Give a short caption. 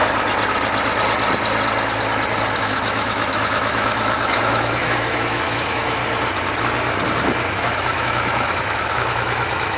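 John Deere 4010 tractor's 4.9 L six-cylinder engine running steadily at idle.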